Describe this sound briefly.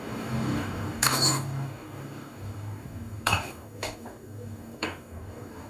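Steel spoon clinking and scraping against a small white serving bowl and a glass salad bowl as chopped ingredients are scraped in: a handful of sharp clinks.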